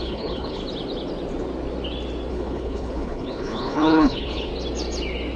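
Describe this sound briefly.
Farmyard ambience: small birds chirp throughout.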